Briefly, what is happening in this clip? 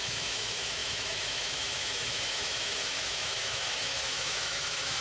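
Yuneec Typhoon Q500 quadcopter hovering.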